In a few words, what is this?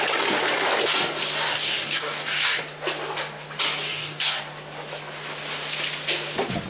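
water splashing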